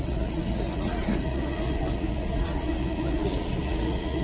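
Delhi Metro train running on elevated track, heard from inside the carriage: a loud, steady rumble with a steady droning tone under it.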